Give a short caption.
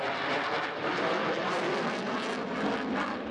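Eurofighter Typhoon's twin EJ200 turbofans at full power with afterburners lit: loud, steady jet noise broken by repeated short crackles.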